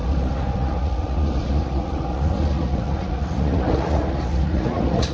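Running sound of a 115 series electric multiple unit heard from inside the car: a steady rumble of wheels on rail with a low motor hum, and a short high squeak near the end.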